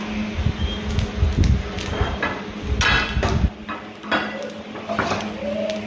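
Dishes and a metal springform pan being moved about on a stone kitchen counter: scattered knocks and a louder clatter about two and a half seconds in, over a steady low hum.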